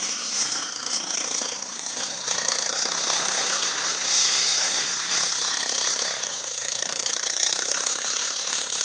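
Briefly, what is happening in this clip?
Small engine of a Leshy 2x2 fat-tyred all-wheel-drive mini motorcycle running and revving as it rides through snow, its pitch rising and falling with the throttle.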